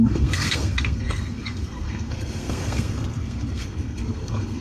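A few light clinks of crockery and cutlery on a breakfast table in the first two seconds, then only low background noise.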